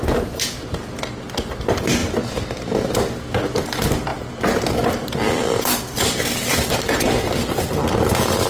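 A cardboard toy box being handled while its packing tape is picked and pulled at: irregular rustling with scattered taps and clicks, a few of them sharper.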